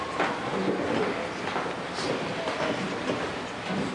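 Steady rumble and shuffling of a large congregation in a reverberant church, with a few sharp knocks, the clearest about half a second in.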